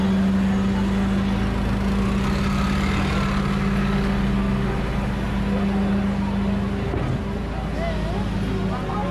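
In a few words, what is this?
garbage truck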